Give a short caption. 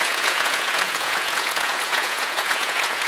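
Audience applauding steadily in a church, a dense wash of many hands clapping with no let-up.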